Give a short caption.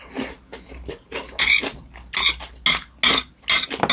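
A person chewing food close to the microphone, with many short wet smacks and clicks in irregular clusters. Metal chopsticks click against a plate now and then as they pick at the food.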